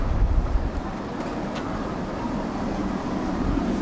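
A tram rolling in on street rails and drawing up close by, a steady low rumble that grows louder near the end as it comes alongside.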